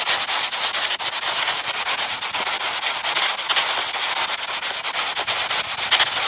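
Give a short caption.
Spirit box, a radio scanner that sweeps rapidly through stations, putting out a steady hiss of static broken by quick clicks as it skips from channel to channel. It is run here to listen for spirit voices in answer to a question just asked.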